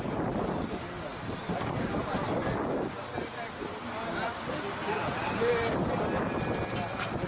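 Electric radio-controlled touring cars with 21.5-turn brushless motors racing, their motors whining in repeated rising and falling pitch glides as they accelerate and brake, over voices of people chatting.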